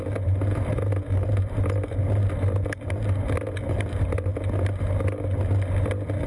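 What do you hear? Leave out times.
Steady low rumble of wind buffeting and road vibration picked up by a seat-post mounted GoPro Hero 2 in its housing while the bicycle rides along a paved road.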